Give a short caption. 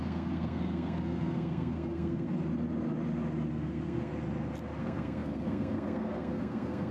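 A motor engine running steadily.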